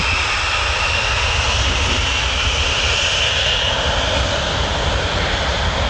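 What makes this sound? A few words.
jet engine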